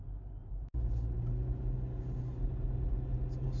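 In-cabin rumble of a Toyota Fortuner being driven: steady low engine and road noise. It cuts out for an instant about a second in and comes back louder.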